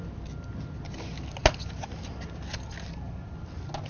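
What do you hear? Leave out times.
Light clinks and handling noises from bicycle parts being moved during assembly.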